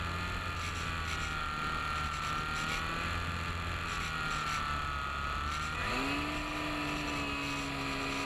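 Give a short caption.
HobbyZone Champ RC plane's electric motor and propeller whining, with wind rush, recorded from the plane itself.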